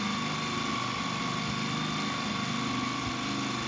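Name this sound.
jigsaw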